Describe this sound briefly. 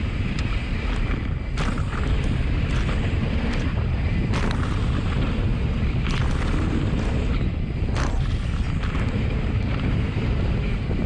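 Wind buffeting the microphone of a mountain bike rider at speed, a steady low rush, with a handful of sharp knocks scattered through it.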